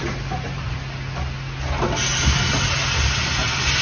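Automatic plastic water-tap assembly machine running: a steady low hum with light mechanical clicks, and a hiss that comes up about two seconds in.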